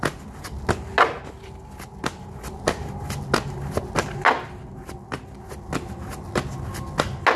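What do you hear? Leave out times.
A deck of tarot cards being shuffled by hand: a steady run of soft card flicks.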